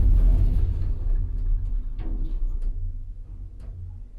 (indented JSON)
{
  "title": "lippstadt, lippischer hof, elevator - lippstadt, lippischer hof, elevator 03",
  "date": "2009-09-29 19:12:00",
  "description": "the fascinating and spooky sound of a hotel elevator driving down\nsoundmap nrw - social ambiences and topographic field recordings2",
  "latitude": "51.68",
  "longitude": "8.34",
  "altitude": "79",
  "timezone": "Europe/Berlin"
}